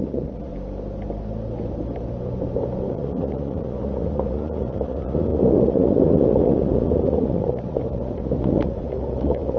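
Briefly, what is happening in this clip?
Nissan Qashqai (J11) engine running at low speed while its tyres crunch over a loose dirt-and-stone track, with a few stones knocking under the car.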